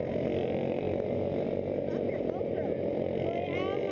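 Racing kart engines running steadily, a continuous mechanical drone. Voices come in near the end.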